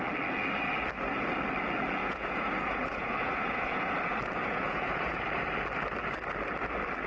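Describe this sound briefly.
Steady rush of wind and road noise on a moving camera's microphone during a downhill ride on a mountain road.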